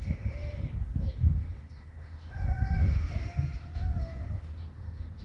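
Chickens clucking in short, soft calls in a couple of clusters, over a low rumble.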